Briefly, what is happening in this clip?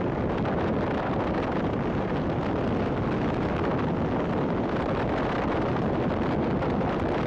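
Wind blowing across the microphone: a loud, steady rushing noise that never lets up.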